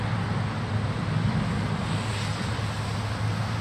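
Tow truck engine running steadily as the truck drives through deep floodwater, a low drone over an even hiss.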